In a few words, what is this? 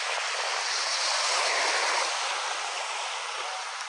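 ocean waves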